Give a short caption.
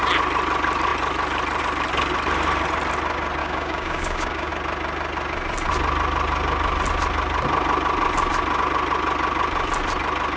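Small diesel engine running steadily at idle.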